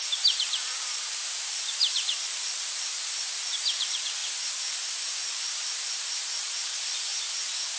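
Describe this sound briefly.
Insect chorus.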